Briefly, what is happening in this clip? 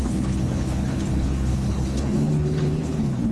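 All-terrain vehicle's engine running under load, heard from inside its cab.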